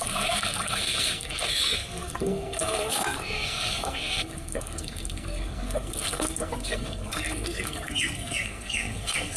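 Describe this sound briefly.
Water splashing and sloshing in a steel bucket as raw chicken pieces are rubbed and washed by hand.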